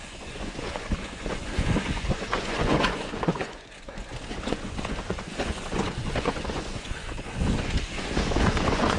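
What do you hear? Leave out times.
Mountain bike riding down a dirt forest trail: tyre noise on the soil with frequent knocks and rattles from the bike over bumps, together with wind noise on the microphone.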